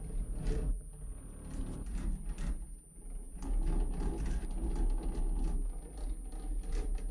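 Homemade wooden gear-and-chain contraption worked by hand: a dense run of irregular mechanical clicks and rattles over a deep low rumble, growing louder about three and a half seconds in.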